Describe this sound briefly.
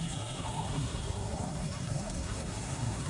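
Many motorcycle engines running together in a slow procession, with horns beeping in short blasts several times. People's voices call out over the engines.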